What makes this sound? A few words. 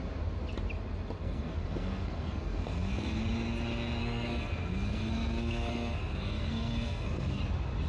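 tennis racket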